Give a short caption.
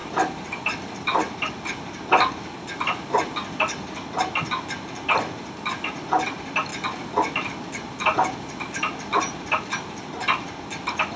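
Mechanical pocket watch ticking: a quick, even run of small clicks from the running movement.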